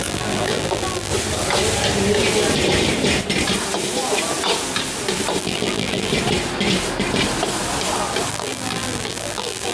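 Fried rice sizzling in a large wok while a metal ladle scrapes and knocks against the pan in quick, uneven strokes.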